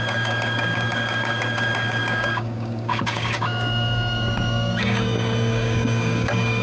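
Canon Selphy CP1300 dye-sublimation photo printer's motors running while it works on a print: a steady mechanical whir made of rapid, even ticking, whose tones change in steps about two and a half and four and a half seconds in, with a couple of sharper clicks near the end.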